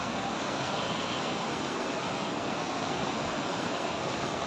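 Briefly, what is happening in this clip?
Steady rush of the fast-flowing Beas River running over rocks and rapids.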